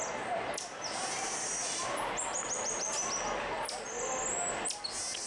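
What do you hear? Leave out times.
Common marmoset calling: a string of very high-pitched calls, with short sharp chirps, brief whistles that slide up or down, and several rapid trills of quick repeated notes.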